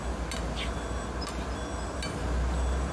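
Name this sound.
fork and pan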